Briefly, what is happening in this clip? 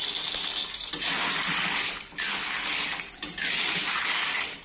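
Water being poured into a cooking pot of stir-fried snails and spices, with clinks of the pot and utensils. The pouring comes in two spells.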